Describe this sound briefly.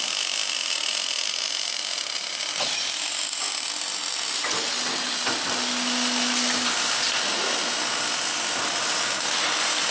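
Steel tube cutting machine running: a steady, high mechanical whir and hiss with a few sharp clicks.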